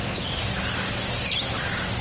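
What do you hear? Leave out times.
Several songbirds chirping and trilling in spring woodland, with one bird repeating a short arched note again and again, over a steady low rumble.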